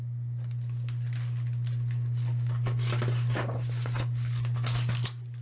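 Pages of a hardcover picture book being turned by hand: paper rustling and flapping, with a sharp page snap about halfway through. A steady low hum runs underneath and cuts off near the end.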